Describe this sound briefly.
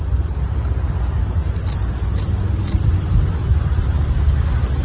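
A steady, high-pitched chorus of insects trilling in the surroundings, with faint irregular ticks above it and a low rumble underneath.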